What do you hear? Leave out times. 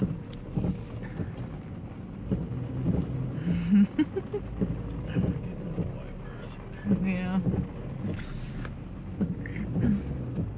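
An old pickup truck's engine runs low inside the cab as the truck backs up on a flooded street.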